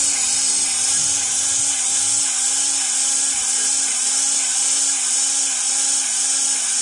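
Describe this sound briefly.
Lincoln 12-volt cordless grease gun starting up and running steadily, its electric motor driving the pump to push grease into a grease fitting. It makes a steady high whine.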